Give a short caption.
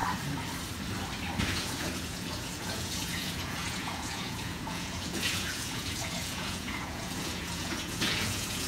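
Mushrooms and garlic sizzling in a skillet: a steady frying hiss.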